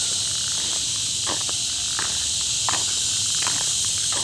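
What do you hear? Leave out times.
A steady, high-pitched insect chorus from the roadside vegetation.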